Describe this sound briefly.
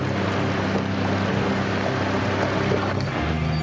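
Off-road vehicle driving along a trail: engine running under a steady, loud noise of tyres and body rattle.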